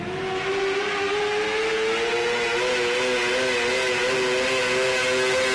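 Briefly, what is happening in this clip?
Modified garden pulling tractor engines running at full throttle while dragging a weight-transfer sled.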